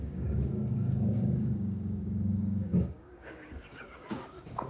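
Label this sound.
dog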